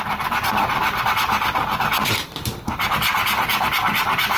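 A Swisslos Subito lottery scratch card being scratched off in rapid back-and-forth strokes, with a short pause just over halfway through.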